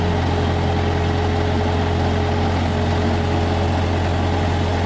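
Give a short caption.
Bobcat S150 skid steer's Kubota V2203 four-cylinder diesel engine running steadily, its tone stepping up and down several times.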